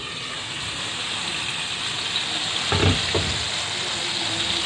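Coated chicken wings shallow-frying in hot oil in a wok: a steady, dense sizzle that swells over the first second as the lid comes off.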